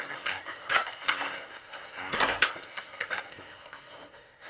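Stiga Stanley Cup rod hockey table in play: irregular clacks and rattles of the rods being pushed and spun, the plastic players and puck knocking, with the busiest, loudest clatter about two and a half seconds in.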